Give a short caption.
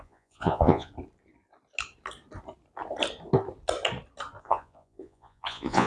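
Mouth sounds of people speed-eating fufu with ogbono soup: irregular chewing, smacking and slurping noises in short bursts with pauses between them.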